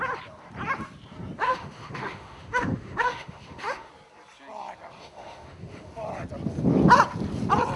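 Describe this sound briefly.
Dog barking in short, sharp barks: a scattered few, a brief lull.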